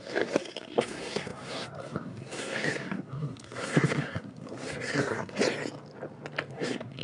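Close-miked eating sounds: irregular crunchy bites and chewing, one after another, loudest about four seconds in.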